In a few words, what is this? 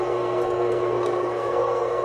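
bandsaw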